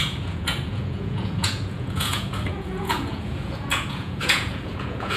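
A person eating by hand: scattered, irregular chewing and lip-smacking clicks, with fingers working food on a plate, over a steady low hum.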